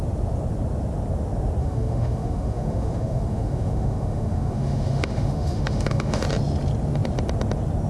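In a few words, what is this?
rumble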